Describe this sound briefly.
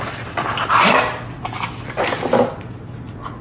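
Cardboard packaging handled by hand: a battery is slid out of its small box.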